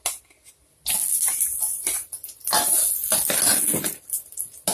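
Chopped shallots and garlic sizzling in hot oil in a wok, stirred with a metal ladle. The hiss starts about a second in and swells and fades in uneven bursts.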